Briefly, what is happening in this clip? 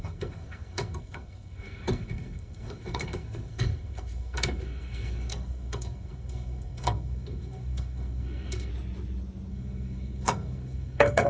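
Scattered, irregular clicks and light knocks, like hands and tools at work.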